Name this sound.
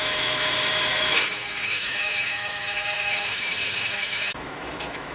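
rotary tool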